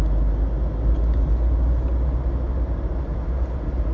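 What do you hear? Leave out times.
Car driving: steady low rumble of engine and road noise.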